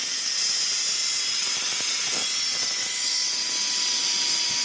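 Angle grinder with a thin cutting disc running at speed and cutting into the steel shell of an air-conditioner compressor. It makes a steady high hiss over a constant motor whine.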